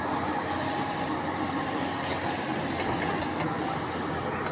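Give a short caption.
Crawler bulldozer working: a steady diesel engine under load.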